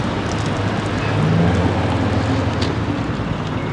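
City street ambience: a steady low traffic hum under an even haze of background noise, with a few faint clicks.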